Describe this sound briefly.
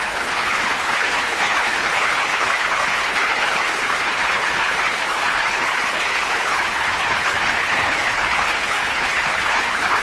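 Concert-hall audience applauding.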